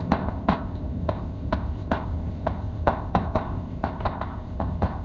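Chalk writing on a blackboard: an irregular run of sharp taps, several a second, as letters are written.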